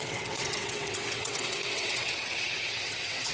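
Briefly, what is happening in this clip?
TTm-scale model NGTD8DD tram running along layout track, the small motors of its two Tomix drive bogies whirring steadily through their gears, with frequent sharp clicks.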